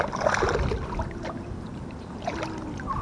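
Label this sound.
water splashing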